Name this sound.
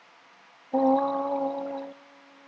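mouse click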